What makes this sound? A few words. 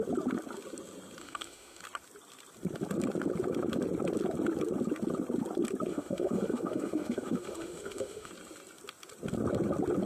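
waves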